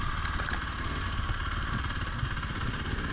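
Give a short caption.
Dirt bike engine running as the bike is ridden along a trail: a steady, rapid low pulsing with a few brief clicks.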